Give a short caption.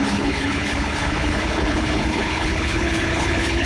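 Sydney Trains Tangara electric train pulling out past the platform.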